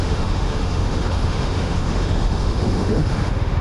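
Motorcycle engine running steadily while riding, with wind rushing over a helmet-mounted camera.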